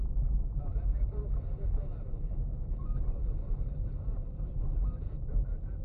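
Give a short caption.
Car driving on a narrow back road, heard from inside the cabin: a low, steady rumble of engine and tyres.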